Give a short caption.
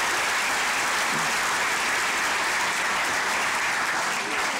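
Audience applauding.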